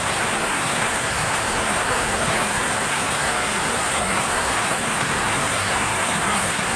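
Steady, even rush of flowing water, a constant hiss with no change in level.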